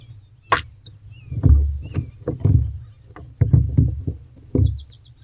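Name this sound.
songbird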